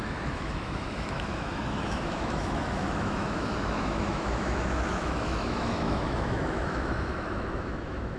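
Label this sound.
road noise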